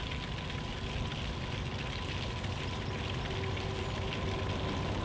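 Diesel freight locomotive hauling a loaded aggregate train, approaching from a distance: a low engine drone under a steady hiss that grows gradually louder, with a steady whine joining about three and a half seconds in.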